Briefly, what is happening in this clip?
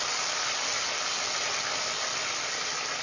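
Water sizzling and hissing on the bottom of a heated aluminium pot.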